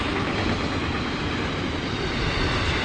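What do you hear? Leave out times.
Container freight train wagons rolling past at speed, wheels clattering over the rail joints in a steady rush of noise.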